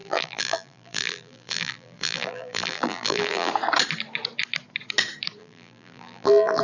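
A machete chopping and shaving sticks of firewood: a run of sharp, uneven cracks and knocks. About six seconds in, a metal frying pan clanks and rings briefly.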